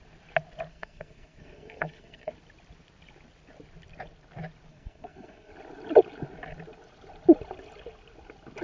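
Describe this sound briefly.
Shallow sea water heard through an underwater camera: a muffled wash and gurgling, broken by many irregular small clicks and knocks.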